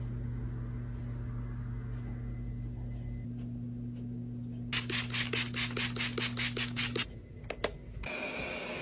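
A trigger spray bottle of counter spray squeezed about ten times in quick succession, each squeeze a short hiss, about five a second, over a low steady hum. Near the end come two clicks, then a robot vacuum starts up with a steady whir.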